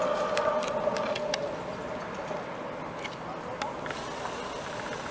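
Zipline trolley pulleys running along the steel cable with a steady whine that fades out about a second in. A few light clicks follow over a faint hiss.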